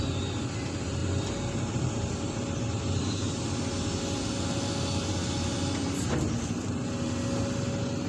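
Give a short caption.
Sany SY365H Pro excavator's diesel engine running steadily under working load, with hydraulic whine as the boom and bucket swing and dump.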